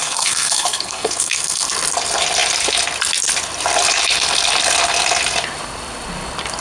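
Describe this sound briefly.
Wine dripping and splashing onto a plaster-bandage goblet and into the puddle below it.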